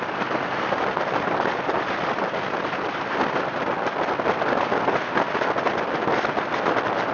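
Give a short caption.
Steady rushing road and wind noise from a vehicle travelling along the road at speed, with a constant fine crackle.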